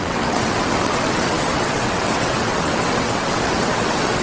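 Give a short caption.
Fast, shallow river water rushing and splashing over rocks in a riffle, a steady rush.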